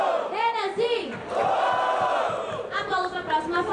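A crowd shouting together in two long, drawn-out yells, followed by a voice speaking near the end.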